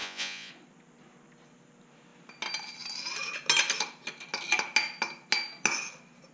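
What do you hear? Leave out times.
Metal clinking and knocking as a motorcycle fork's steel damping rod is slid back and forth through its cartridge tube.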